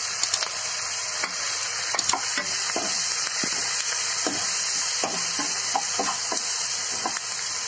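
Curry leaves, chopped garlic and green chillies sizzling steadily in hot oil in a non-stick kadai. A steel ladle stirring them scrapes and taps the pan from time to time.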